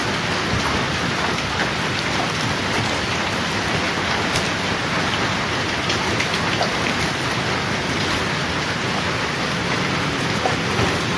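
Steady rain falling, an even hiss with scattered drop taps.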